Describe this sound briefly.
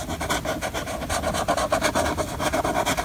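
Felt-tip marker scratching rapidly back and forth on paper while colouring in.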